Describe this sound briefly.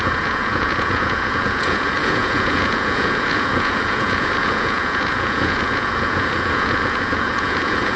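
A road vehicle driving, with steady engine, road and wind noise.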